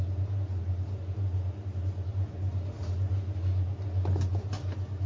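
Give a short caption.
Wooden spoon pushing and scraping boiled rice out of a steel mesh colander into a metal cooking pot.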